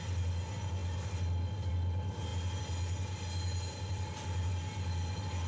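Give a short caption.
Two EMD SD40-2 diesel locomotives with 16-cylinder engines rolling past close by, their engines giving a steady low rumble.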